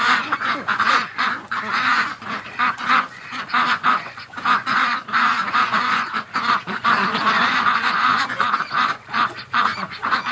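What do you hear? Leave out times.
A large flock of Pekin ducks quacking continuously, many loud calls overlapping into one chorus.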